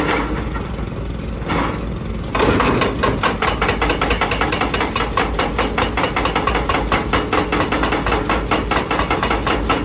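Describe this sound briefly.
Hydraulic breaker on a Zoomlion ZE335E excavator hammering rock.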